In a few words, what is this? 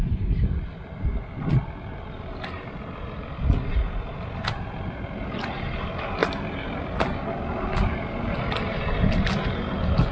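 footsteps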